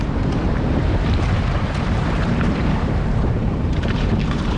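Sea-Doo jet ski running steadily under way, its engine hum under heavy wind buffeting on the microphone.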